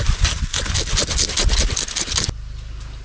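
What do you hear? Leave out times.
A knife scraping small scales off a fish in rapid, repeated strokes.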